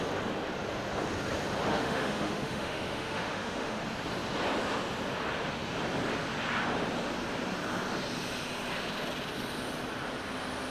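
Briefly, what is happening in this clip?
Jet engines of a Boeing 737-800 at takeoff thrust on its takeoff roll: a loud, rushing jet noise that swells and fades in waves.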